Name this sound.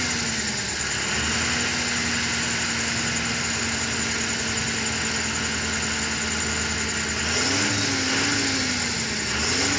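truck engine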